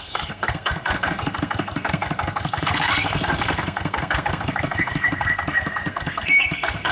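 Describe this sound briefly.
Songbirds singing in repeated short chirping phrases.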